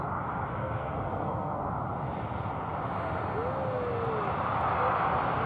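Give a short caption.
Boeing 737-8 jet engines (CFM LEAP-1B turbofans) running as the airliner rolls past on the runway.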